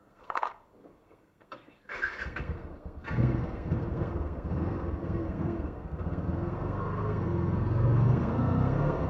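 Motorcycle engine being started: a couple of clicks, a short burst of cranking, then the engine catches about three seconds in and keeps running, rising in pitch with the throttle later on.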